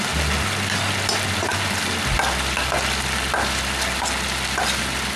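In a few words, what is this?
potato masher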